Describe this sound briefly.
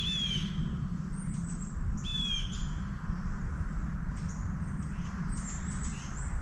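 Small songbirds chirping and calling over and over, with short, high notes that slide downward, sometimes several in quick succession, over a steady low rumble.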